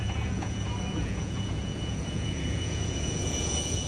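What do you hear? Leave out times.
Steady ground noise of a parked Boeing 747 with its APU and air-conditioning packs running: a low rumble under several high steady whines.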